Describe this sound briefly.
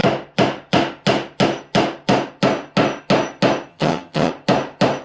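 A hammer driving small square-head nails into a wooden cabinet top. A quick run of about six blows, a short pause.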